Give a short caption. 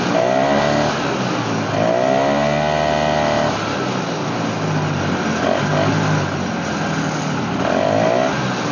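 Small air-cooled snowmobile engine running, its throttle blipped in about a dozen short bursts so the pitch rises and falls again and again, like a voice "talking".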